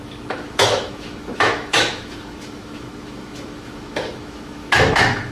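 Cookware clanking against a cooking pot: several sharp knocks with short ringing tails, two in quick succession about five seconds in.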